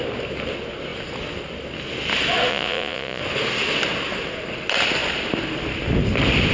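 Ice skate blades gliding and scraping across rink ice, with a rushing rumble on the helmet-mounted microphone that swells near the end, and a single sharp knock about four and a half seconds in.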